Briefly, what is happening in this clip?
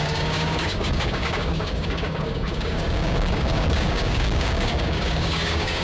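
Mitsubishi Lancer Evolution IX rally car's turbocharged four-cylinder engine heard from inside the cabin at full stage pace, loud throughout. The engine note climbs again and again, with short lifts between the climbs as it is shifted and driven through corners, over constant road and tyre noise.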